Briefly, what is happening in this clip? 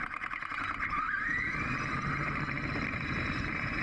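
A small robot's electric drive motors whining, the pitch climbing and dropping as the robot speeds up, slows and turns, dipping and rising again several times, over a steady low rumble.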